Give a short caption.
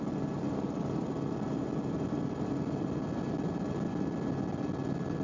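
Sightseeing helicopter in flight heard from inside the cabin: a steady, loud drone of engine and rotors with a constant whine running through it.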